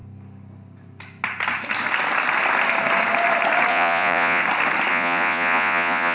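The male voice choir's last chord fading out, then audience applause breaking out about one and a half seconds in and carrying on loud and steady.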